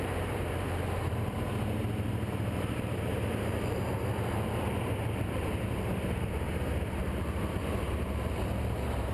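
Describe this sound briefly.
Car driving at highway speed: steady road and wind rush with a low drone from the engine and tyres.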